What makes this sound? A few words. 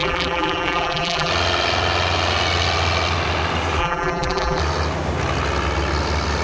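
tractor engine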